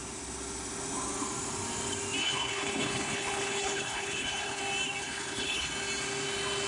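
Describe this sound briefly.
AccTek 1325 CNC router's spindle running steadily while its bit engraves grooves into an MDF sheet.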